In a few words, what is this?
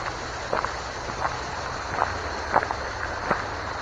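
footsteps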